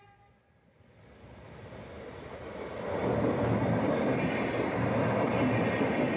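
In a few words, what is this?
train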